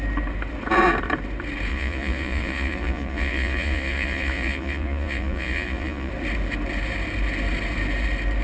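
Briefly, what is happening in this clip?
Airflow rushing over the microphone of a camera mounted on a hang glider in flight.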